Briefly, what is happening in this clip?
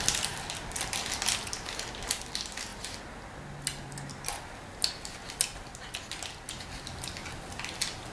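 Close-miked crunching and chewing of candy-coated peanut M&M's, with irregular crisp cracks throughout and the crinkle of the candy's wrapper being handled.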